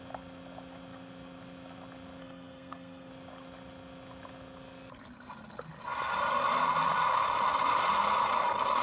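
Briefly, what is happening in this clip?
Keurig K-Elite coffee maker brewing: a steady low pump hum with light splashing as coffee streams into a glass mug.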